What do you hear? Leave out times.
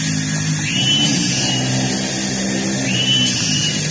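Forest ambience.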